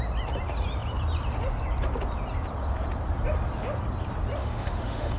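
Several small birds chirping and singing in quick rising and falling notes, with scattered knocks of footsteps on the boards of a wooden footbridge.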